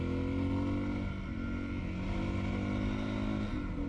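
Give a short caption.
Suzuki DR650's single-cylinder four-stroke engine under way, heard from on the bike. It repeatedly climbs in pitch under throttle and drops sharply at each gear change or roll-off, several times over.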